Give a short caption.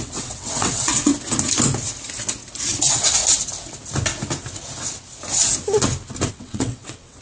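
A ferret tugging at a bag caught in a bedside drawer: irregular rustling and scrabbling.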